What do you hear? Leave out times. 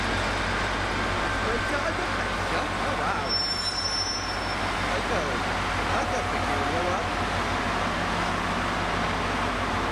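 Diesel multiple-unit trains running at a station platform: a steady low engine drone and rumble.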